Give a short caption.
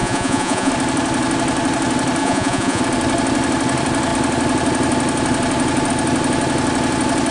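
Melco EMC 10/4T four-head commercial embroidery machine running, its heads stitching together with a rapid, steady needle clatter.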